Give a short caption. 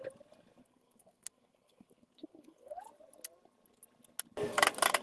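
Small wooden-handled hammer tapping rapidly on a wooden block laid over a thin wooden lattice, seating the notched strips into each other at their crossing joints.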